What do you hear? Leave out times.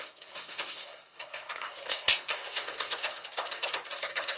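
Green aviation snips cutting through the galvanized sheet-metal bottom of a supply duct, a fast, dense run of snipping clicks and metal crackle with a few sharper snaps, the recording sped up.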